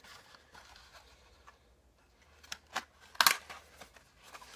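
A cardboard product box being opened and its mask packets pulled out: quiet rustling, then a few sharp crackles and snaps of the packaging, the loudest about three and a half seconds in.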